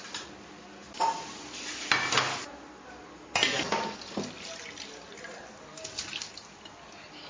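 Stainless-steel pot and bowls clattering as the pot is handled, then thick fish curry sloshing and splashing as it is poured from the pot into a steel bowl. The loudest clatters and splashes come in the first half, then it goes quieter with a few small clinks.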